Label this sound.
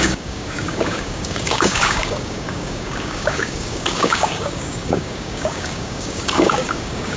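paddle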